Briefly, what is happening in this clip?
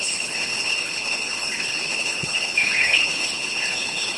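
Steady high-pitched drone of rainforest insects, several pitches held at once.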